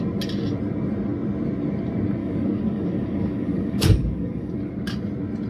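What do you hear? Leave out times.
Steel hammer striking the top die of a guillotine fuller to fuller a red-hot bar: a couple of single blows.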